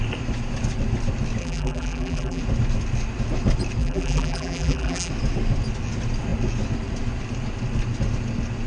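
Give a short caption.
John Deere 7530 tractor's six-cylinder diesel engine running steadily under load, heard inside the cab. Frequent short knocks and rattles come from the tractor bouncing over the rough stubble.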